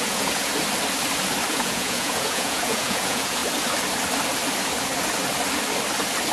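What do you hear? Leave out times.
Shallow rocky stream flowing steadily over stones, an even rush of water.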